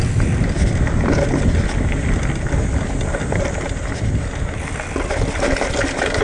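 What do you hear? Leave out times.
A 2019 Marin Bobcat Trail 5 hardtail mountain bike rolling along a dirt trail over dry leaves: a steady low tyre and frame rumble with rattles, swelling and easing with speed.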